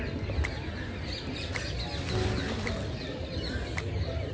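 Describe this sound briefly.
A flock of aviary birds chirping and calling all at once, many short overlapping calls, over a low rumble with a few sharp clicks.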